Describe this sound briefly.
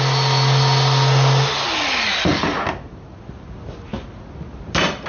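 Angle grinder with a flap wheel grinding back an aluminium TIG weld: a steady motor whine over a hiss of abrasion.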